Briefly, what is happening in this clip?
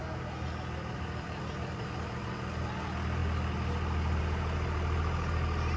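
Engines of pickup trucks rolling past at a crawl.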